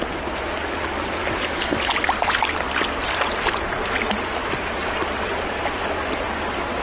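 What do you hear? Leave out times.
Shallow stony river running steadily.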